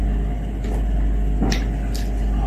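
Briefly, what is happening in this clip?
Eating sounds: a handful of sharp mouth clicks and smacks while rice is mixed by hand on a steel plate, over a steady low hum.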